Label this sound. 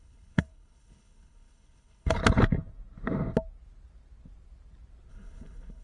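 fish thrashing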